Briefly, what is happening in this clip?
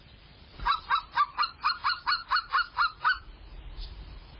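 A cat chattering.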